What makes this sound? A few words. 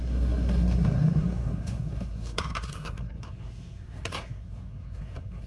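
toy truck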